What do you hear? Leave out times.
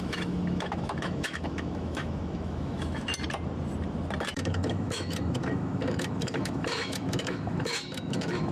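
Steel lug wrench with a pipe extension clinking against the wheel's lug nuts as they are worked loose and turned off: a long run of sharp metallic clicks and clinks.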